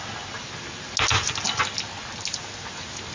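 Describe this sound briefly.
Garlic cloves being handled on a plastic cutting board: light clicks and the crackle of papery skins.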